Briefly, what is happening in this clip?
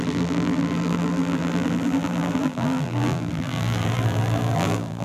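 Mega truck's engine running at high revs as the truck drives through the mud with its tyres spinning.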